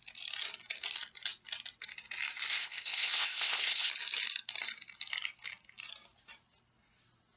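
Plastic packaging crinkling and crackling in the hands as it is torn open. The crackling is dense at first, thins out, and stops about a second before the end.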